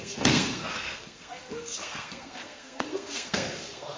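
Bodies and hands hitting the training mats in thuds as aikido partners are taken down to the floor by the nikkyo wrist lock. The loudest hit comes about half a second in, with more near the end, and voices echo in the hall.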